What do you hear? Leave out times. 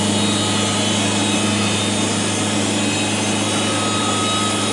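Portable band sawmill cutting through a log: the engine runs steadily under load with the hiss of the blade in the wood.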